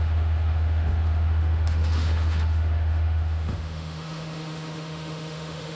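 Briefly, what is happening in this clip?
Milk tanker truck's milk pump running with the truck engine, drawing milk through the hose.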